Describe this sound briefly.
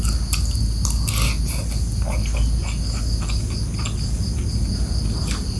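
Close, wet chewing and biting sounds of a person eating rice with bamboo-shoot vegetable, with scattered short clicks of a metal spoon against the bowl and a steady low hum underneath.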